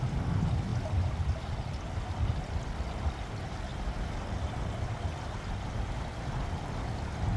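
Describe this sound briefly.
Fountain water running steadily as it spills over the rim of the pool into the surrounding trough, with irregular low rumbles coming and going.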